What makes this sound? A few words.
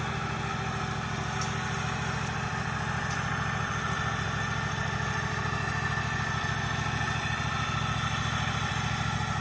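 lawn mower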